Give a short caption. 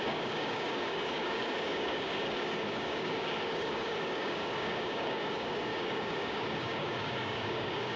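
Oil well blowout.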